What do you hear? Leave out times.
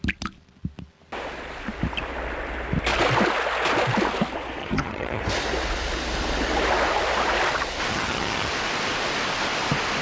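Rushing white water splashing over rocks. A few separate splashes and drips come first.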